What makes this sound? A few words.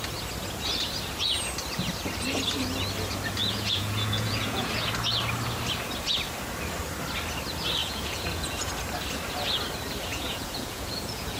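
bird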